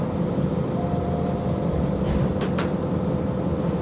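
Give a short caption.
KiHa 40 diesel railcar's engine idling steadily, heard from inside the cabin.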